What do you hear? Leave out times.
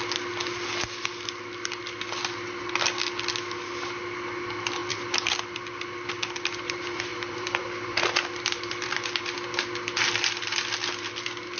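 Seasoning pouches crinkling as they are cut open with a knife and shaken out, and dry breading mix pattering onto a foam plate: a dense crackle of small clicks with a few sharper clicks and rustles. A steady faint hum runs underneath.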